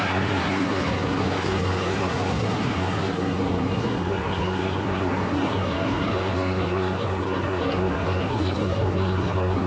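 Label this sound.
birds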